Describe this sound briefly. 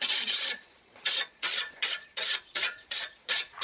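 Scythe blade being sharpened by hand with a whetstone.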